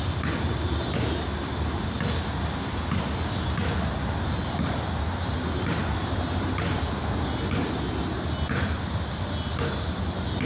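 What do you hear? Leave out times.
Basketball dribbled on a concrete court.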